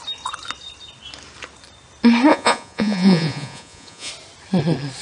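Someone chewing and crunching salted nuts, with small crunches and clicks, then two short wordless voiced sounds a couple of seconds apart.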